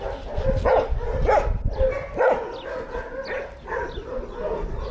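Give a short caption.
Dogs barking.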